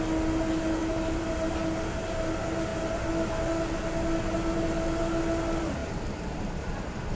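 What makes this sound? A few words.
machine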